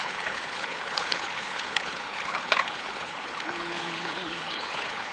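Steady rushing of wind on the microphone and road-bike tyres rolling on tarmac, from a bike riding in a group. A few sharp clicks, and a brief faint low hum near the middle.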